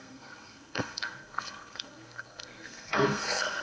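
Handling noise on a glass-topped table: a sharp knock about a second in, a few light clicks, then a louder, longer noise about three seconds in.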